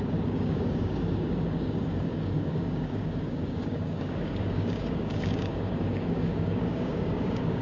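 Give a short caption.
Car engine and tyre noise heard from inside the cabin, steady through the drive.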